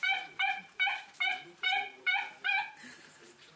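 High squeaks as a puppy tugs and bites at a plush cat toy, in a quick regular run of about nine at the same pitch. After a short pause come two more near the end.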